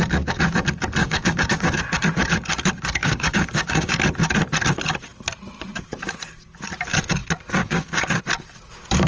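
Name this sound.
hand saw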